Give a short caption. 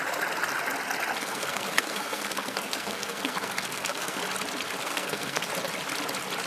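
Shallow rocky stream flowing over stones, a steady rush of running water.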